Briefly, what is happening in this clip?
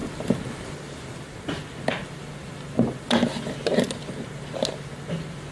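Kitchen knife slicing through a block of dry pink soap: a string of sharp, crunchy cracks, about ten, as the blade cuts and slices break away.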